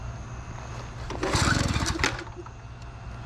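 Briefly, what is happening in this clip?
Small portable generator being pull-started.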